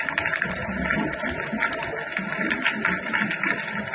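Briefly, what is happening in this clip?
Underwater ambience recorded through a GoPro's waterproof housing.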